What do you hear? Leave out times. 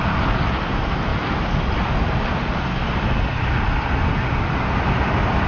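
Pickup truck towing a trailer loaded with a shipping container, its engine running with tyre and wind noise, heard from a camera mounted outside on the truck's side.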